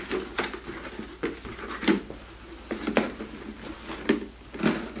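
Large sheet-plastic costume pieces being handled and turned over: the plastic flexing and rustling, with a string of irregular light knocks.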